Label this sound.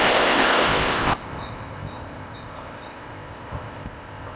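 locomotive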